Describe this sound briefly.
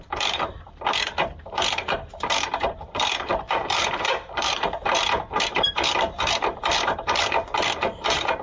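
Socket ratchet on a long extension bar turning a bolt.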